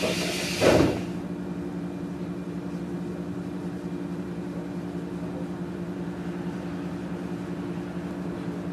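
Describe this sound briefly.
Knocking and clatter aboard a stopped JR 115-series electric train.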